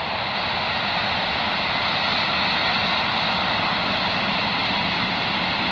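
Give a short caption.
Freight train hauled by two diesel locomotives passing across the field: a steady running noise of the locomotives and rolling wagons.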